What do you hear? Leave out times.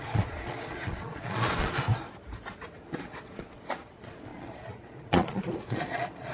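Foam packing and cardboard box being handled: rustling and scraping as a foam sheet is lifted out and the plastic-wrapped contents are reached for, with scattered knocks.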